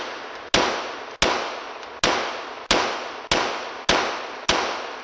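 Handgun fired eight times at a steady pace, about one shot every two-thirds of a second. Each sharp report rings on in the echo of an indoor firing range.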